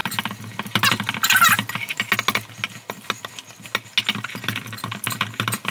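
Spatula scraping and knocking around a stainless steel mixing bowl as a thick cream cheese and peanut butter filling is stirred: a quick, irregular run of short scrapes and clicks, with a longer scrape about a second in.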